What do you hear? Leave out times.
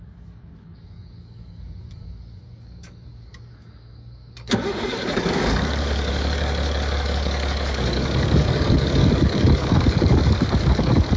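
Caterpillar diesel engine of a Freightliner FL80 truck idling with a steady low throb.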